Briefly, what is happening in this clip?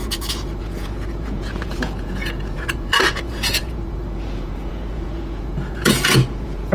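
Handling sounds of a sponge cake on a metal wire cooling rack: a paper round is laid on and lifted off the cake.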